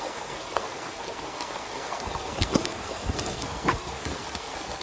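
A small stream runs steadily with rain falling. There are a few dull knocks in the middle.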